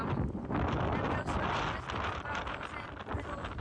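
Strong wind buffeting the phone's microphone, a heavy rumbling gust noise that is loudest in the first two seconds and eases off a little after.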